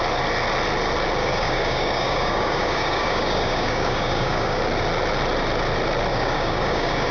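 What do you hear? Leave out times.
Eurocopter EC135 medevac helicopter running on the ground: a loud, steady turbine whine and rotor noise that does not change, the engines at ground idle before lift-off.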